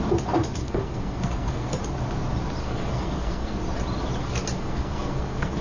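Typing on a computer keyboard: scattered, irregular keystroke clicks over a steady low background hum.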